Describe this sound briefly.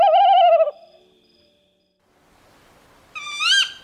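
Tawny owl calling.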